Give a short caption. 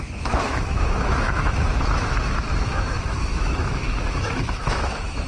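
Mountain bike descending a rough, rocky trail: a continuous rush of wind on the microphone and tyres rumbling over dirt and rock, with frequent knocks and rattles as the bike hits stones.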